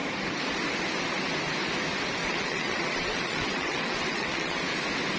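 Heavy rain falling on a corrugated metal roof and trees: a steady, even hiss.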